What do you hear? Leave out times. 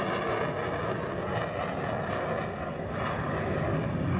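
Romanian MiG-21 LanceR's Tumansky R-25 afterburning turbojet running at full afterburner as the jet climbs and rolls: loud, steady jet noise.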